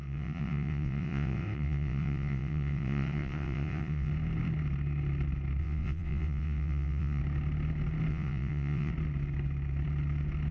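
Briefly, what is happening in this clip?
KTM 990 Adventure R's V-twin engine running under way, its pitch rising and falling repeatedly with throttle and gear changes.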